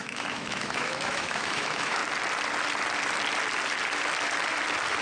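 A large congregation applauding. The clapping builds over the first second or so, then holds steady and dense.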